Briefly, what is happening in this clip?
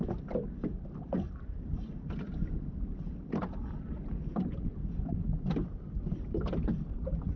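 Water slapping against the hull of a small drifting boat in irregular short knocks, over a steady low rush of wind on the microphone.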